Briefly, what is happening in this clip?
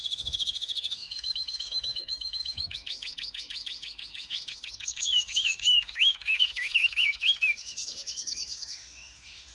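Red-naped ibis calling: rapid series of high, quick notes, some bending up and down in pitch.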